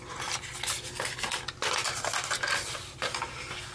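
Light rustling and scattered small clicks of cardboard and plastic packaging being handled as a small earbuds box is opened.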